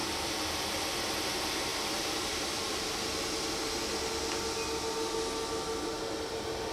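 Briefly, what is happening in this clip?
Steady running hum of machinery on a test bench.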